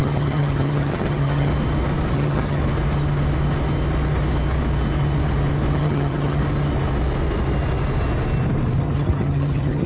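Quest Kodiak 100's Pratt & Whitney PT6A turboprop engine and propeller droning steadily through the landing on a grass airstrip. A faint high whine slides slightly lower about seven seconds in.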